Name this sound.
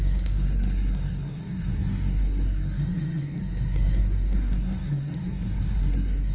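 push button switch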